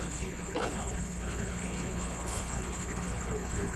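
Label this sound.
card box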